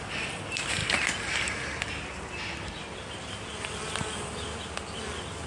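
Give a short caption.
Honeybees humming steadily at their hive, faint.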